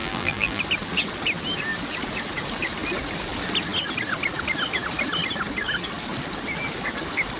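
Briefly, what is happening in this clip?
Waterfall rushing steadily, with a chorus of birds calling over it in quick runs of short chirps.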